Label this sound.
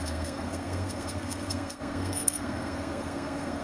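plastic sheet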